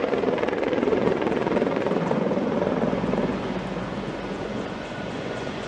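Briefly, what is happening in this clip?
Helicopters flying past.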